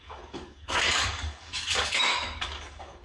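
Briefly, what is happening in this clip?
Footsteps crunching and scraping over debris on the floor of a gutted house, with light clinks, in irregular steps.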